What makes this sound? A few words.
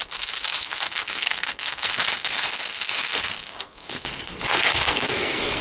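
plastic wrap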